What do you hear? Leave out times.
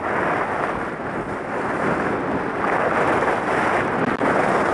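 Wind rushing over the camera's microphone during a fast ski descent, mixed with the hiss of skis carving and scraping on packed snow.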